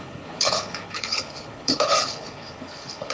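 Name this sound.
dishware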